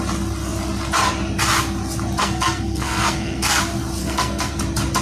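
Hands pressing and turning a raw chicken piece in a plate of dry breadcrumb, cornflour and flour coating: irregular soft rustling of the crumbs, several short rustles a second.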